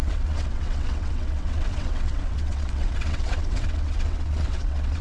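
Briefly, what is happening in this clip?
Troller 4x4 driving along a rural road: a steady, loud, low rumble of engine and road noise that keeps an even level throughout.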